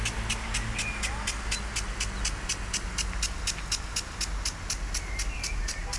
botanischer garten, Berlin, Germany - irrigation
traffic noise, birds, sandy pathway
16 May 2013, 11:47